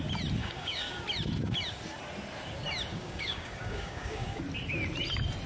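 Birds chirping repeatedly in short rising and falling calls, with a few low muffled thumps and rustles, the loudest about one and a half seconds in.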